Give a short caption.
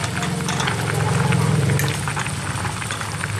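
A pot of pumpkin chunks at a rolling boil in water, bubbling and popping with a steady fizzy crackle.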